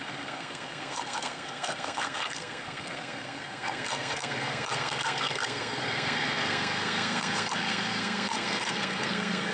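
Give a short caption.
Fish being cut and scraped on a floor-mounted curved fish-cutting blade: a string of sharp clicks and scrapes.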